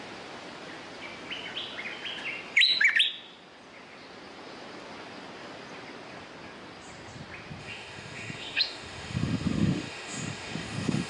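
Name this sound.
bulbul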